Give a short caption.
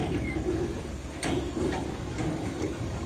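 Engine and road noise of a moving vehicle heard from on board, a steady low rumble with scattered rattles and knocks.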